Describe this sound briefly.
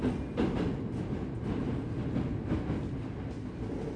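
Hankyu 8200 series electric train running, heard from on board: a steady rumble with frequent wheel clicks over rail joints.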